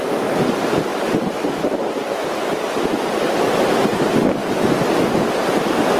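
Loud, steady rush of a big river rapid's whitewater churning through a surfing hole, with wind buffeting the microphone.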